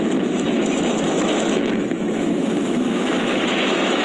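Brick industrial smokestack collapsing in a demolition: a continuous loud rushing rumble of falling masonry, growing a little brighter near the end.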